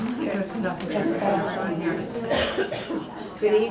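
Untranscribed speech and chatter among people in a meeting room, with a cough about two and a half seconds in.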